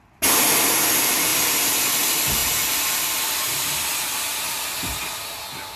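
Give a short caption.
Compressed air rushing out of a truck's air-ride suspension bags as the air is dumped.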